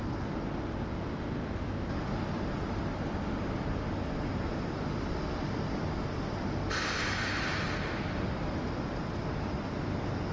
Dovozna cesta, Maribor, Slovenia - corners for one minute
one minute for this corner: Dovozna cesta
20 August 2012, 19:05